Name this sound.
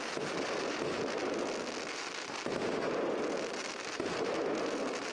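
fireworks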